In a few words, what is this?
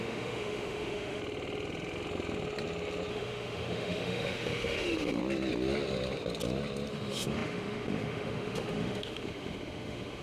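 motorcycle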